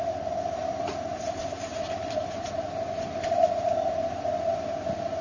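A 10-metre amateur-radio signal from an Icom HF transceiver's speaker: a steady tone that swells and fades over receiver hiss, with a few faint clicks.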